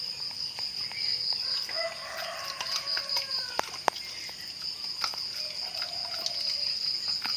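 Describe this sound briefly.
A rooster crows a few times.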